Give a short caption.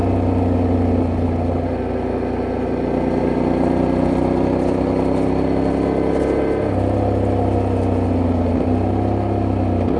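Honda X-ADV 750's parallel-twin engine running under way.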